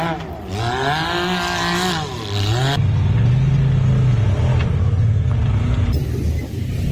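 Side-by-side UTV engines revving in a run of spliced clips. The first is a rev that rises, holds and falls over about three seconds. It then cuts to a steadier, lower engine run, and cuts again about six seconds in.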